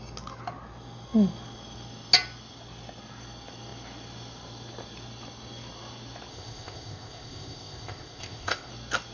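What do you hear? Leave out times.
Metal spoon clinking and scraping against a ceramic plate while fried rice is scooped up and eaten.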